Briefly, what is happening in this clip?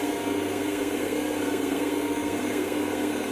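Sherline 4410 CNC lathe switched on: the spindle motor starts at once and runs with a steady hum.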